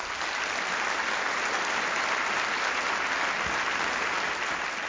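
Audience applauding, swelling into full, steady clapping over the first second.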